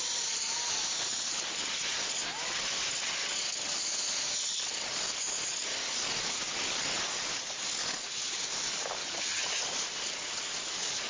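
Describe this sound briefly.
Sandblaster nozzle spraying abrasive with a steady high hiss, with brief dips now and then as the blast is let off and resumed.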